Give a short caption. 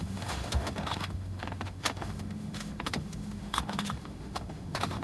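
Ford Focus ST centre dashboard trim bezel being handled and pressed into place, plastic against plastic, giving scattered clicks and light knocks over a low steady hum.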